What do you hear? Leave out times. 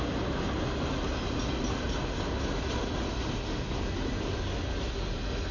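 Freight train cars passing close at speed: a steady rumble and rattle of steel wheels on rail.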